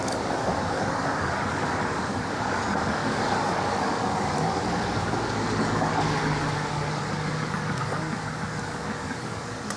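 Overvolted Xbox One console on fire, flames and sparks jetting from its side with a steady rushing noise. A low hum rises in the middle, and there are sharp pops about two and a half seconds in and near the end.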